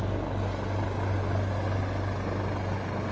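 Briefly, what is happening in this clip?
Helicopter flying overhead and descending to land.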